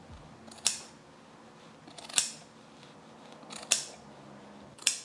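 Scissors snipping tufted yarn pile, four sharp cuts about a second and a half apart, trimming stray loops on a tufted pillow.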